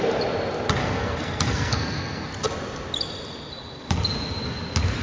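Basketball bouncing on a hardwood court with short high squeaks of sneakers on the floor. A few sharp thuds, the loudest a little after three and a half seconds in.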